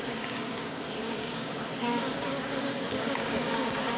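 Many honeybees buzzing over the open comb of a top bar hive, a steady dense hum of wings. The colony is stirred up by the opening, with angry guard bees in flight. Two brief clicks come a little after three seconds in.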